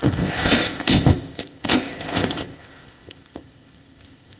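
Steel toolbox drawers being slid shut and open on their runners, with several loud clanks and the rattle of metal tools shifting inside, stopping a little past halfway through.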